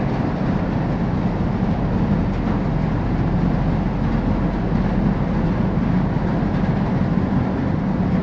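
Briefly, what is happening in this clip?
The 2,375-ton car ferry Kuniga's diesel engines and propellers running as the ship slides along the quay, a steady heavy rumble with churning water.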